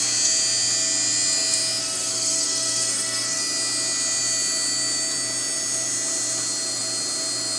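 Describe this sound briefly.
Small electric motors of a home-built coffee bean roaster running steadily: a whining hum with a faint regular pulse.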